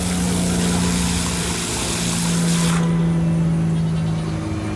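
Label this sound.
garden hose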